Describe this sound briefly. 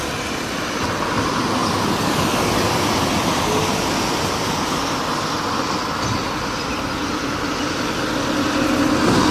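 Road traffic: cars passing on a nearby street, the noise swelling and fading several times.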